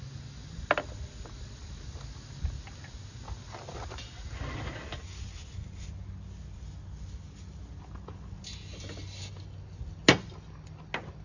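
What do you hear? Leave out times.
Light clinks and scrapes of a small metal char tin being lifted and moved on a perforated steel fire pot with a stick, over a steady low hum.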